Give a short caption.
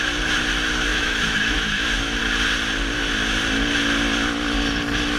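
2006 Suzuki RM-Z250's single-cylinder four-stroke engine running hard at a steady speed, with a few brief dips and recoveries in pitch.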